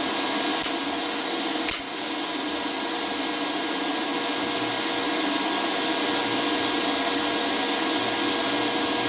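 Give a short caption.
FoxWeld UNO TIG 200 DC Pulse TIG welder running a bead at 100 amps in 2T mode.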